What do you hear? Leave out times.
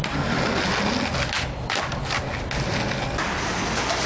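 Skateboard wheels rolling over concrete with a steady rumble, broken by several sharp clacks of the board's tail and wheels hitting the ground as tricks are popped and landed.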